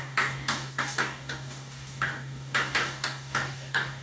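Chalk tapping and scratching on a chalkboard as words are written: a quick, irregular series of short sharp clicks, about three or four a second, over a steady low hum.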